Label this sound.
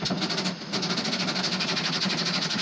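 ratchet wrench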